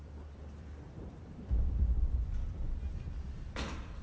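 A deep, thunder-like rumble that swells suddenly about two seconds in and then holds, with a single sharp crack near the end.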